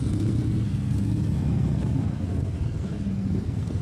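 Cruiser motorcycle engines running at low revs, a loud, steady low rumble with an uneven pulse as the bikes idle and roll slowly past.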